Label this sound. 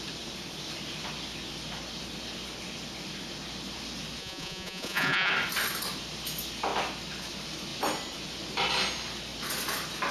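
utensils and dishes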